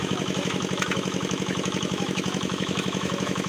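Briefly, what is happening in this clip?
An engine running steadily under the splashing of many fish thrashing in a net drawn tight in a pond, with scattered sharp splashes and knocks.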